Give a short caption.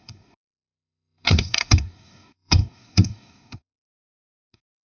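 Computer keyboard typing.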